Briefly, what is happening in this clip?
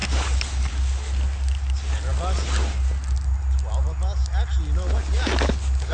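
Steady low wind rumble on the microphone, with scattered rustles and knocks from clothing and an ice-fishing rod and reel being handled while jigging.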